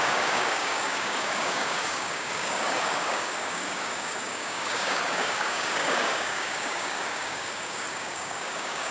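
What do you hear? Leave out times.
Surf washing onto a beach.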